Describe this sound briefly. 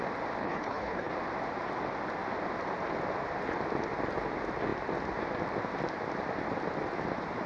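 Heavy rain falling steadily on a paved street, a dense even hiss.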